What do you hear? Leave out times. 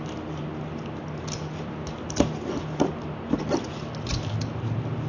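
Rustling and crackling of fresh evergreen sprigs and moss being bound onto a wreath frame with a spool of floral wire, with scattered sharp clicks.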